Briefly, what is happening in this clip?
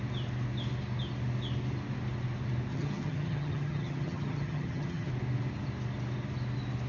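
A flock of young quail on wood shavings.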